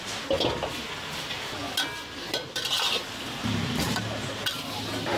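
A metal ladle and strainer scraping and knocking against a steel wok as crispy fried bits are stirred and scooped, with hot oil sizzling underneath. Several sharp clinks come at uneven moments.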